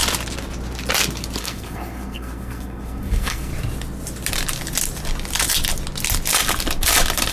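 Foil wrapper of a trading card pack being crinkled and torn open by hand, in a run of short crackling tears over the last few seconds, loudest near the end. A single sharp tap comes about a second in.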